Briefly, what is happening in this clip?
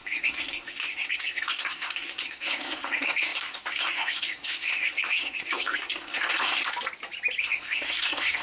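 Two-week-old ducklings peeping in short repeated chirps while splashing and dabbling in bathtub water as they feed on mealworms.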